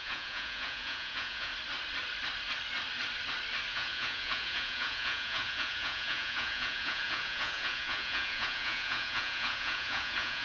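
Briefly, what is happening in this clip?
Steam locomotive hauling coaches approaches under power, its exhaust beats coming in a rapid, even rhythm over a steady hiss of steam, growing steadily louder as it nears.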